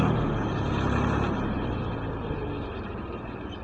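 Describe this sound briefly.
Ford farm tractor engine running as the hydraulic tipping trailer dumps sand, revving up in three swells.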